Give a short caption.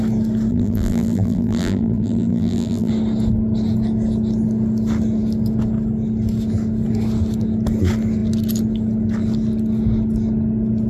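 A steady low electrical hum, with a few faint short taps and clicks scattered through it.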